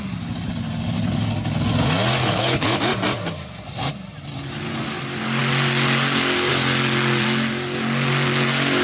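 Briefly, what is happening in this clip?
Monster truck engine revving hard over and over, its pitch sweeping up and down, with sharp knocks and thumps among the revs.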